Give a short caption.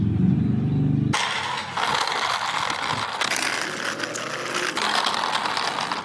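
Car driving sound.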